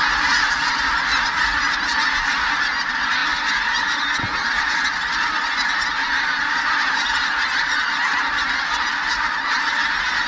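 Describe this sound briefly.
A large flock of pink-footed geese passing overhead: a dense, steady chorus of many overlapping honking calls.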